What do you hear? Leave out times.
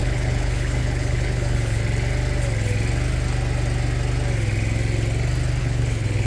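Kohler 27 hp Command Pro V-twin engine of a Boxer 427 mini skid steer running steadily and loud.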